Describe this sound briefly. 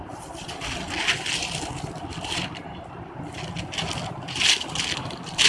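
Paper rustling as the large pages of a sketchbook are turned and handled, in several short bursts.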